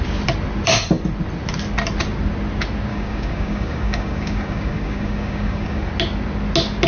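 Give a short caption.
A handful of sharp metallic clinks and knocks, scattered and irregular, from a hand tool and parts on a Honda CR85R engine's aluminium crankcase and cylinder studs as a stud is worked on and the cylinder is fitted. A steady low hum runs underneath.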